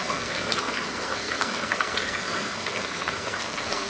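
Coconut-milk curry sauce boiling hard in a frying pan: a steady bubbling with scattered small pops.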